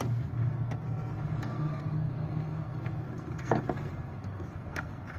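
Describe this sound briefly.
A few light clicks and taps of a hand wrapping a stripped wire end around a ground screw, over a steady low hum.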